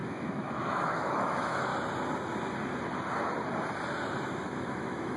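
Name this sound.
wind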